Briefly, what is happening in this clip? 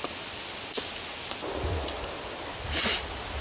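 Rustling and handling of clothing and camping gear.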